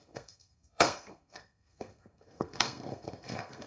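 Packing tape being ripped and parcel packaging crackling as a package is torn open, in sharp loud rips about a second in, near three seconds and again at the end, with softer rustling between.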